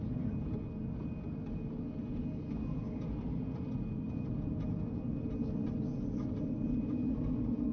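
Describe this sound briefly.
Dark ambient drone.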